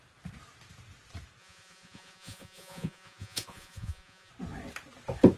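Books being handled on a shelf: pulled out, slid and set down, with scattered light knocks and rustles and one louder thump about five and a half seconds in.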